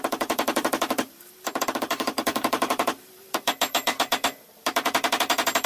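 A small hammer rapidly tapping the threaded end of a steel rod laid on a steel block, about ten strikes a second with a metallic ring. The tapping comes in four runs of about a second each, with short pauses between them.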